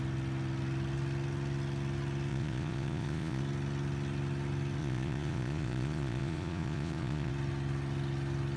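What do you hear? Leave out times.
Engine of a Thai long-tail boat running steadily as the boat cruises, one even, unchanging drone.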